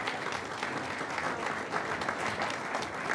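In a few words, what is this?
audience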